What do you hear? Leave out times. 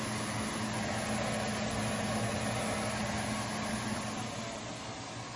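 Venison and okra frying in hot oil: a steady sizzle over a low, steady hum.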